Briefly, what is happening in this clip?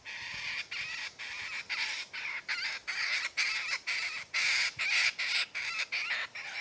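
Laughing kookaburras calling together in a long, fast, cackling chorus of rapidly repeated notes while two of them fight.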